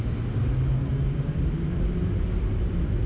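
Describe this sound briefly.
Car driving through city traffic: a steady low rumble of engine and road noise.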